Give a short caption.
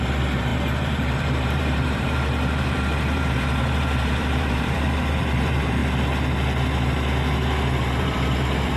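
Caterpillar D6G bulldozer's diesel engine running steadily under load as the dozer pushes soil with its rake blade.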